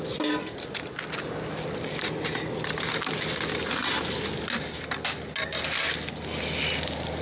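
Scattered clicks and knocks of goat parts being handled on a metal grill rack, over a steady low hum; the loudest knock comes about half a second in.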